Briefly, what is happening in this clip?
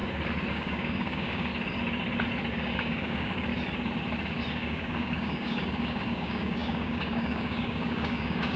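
A steady low motor drone, with a bird's short falling chirps repeated over it.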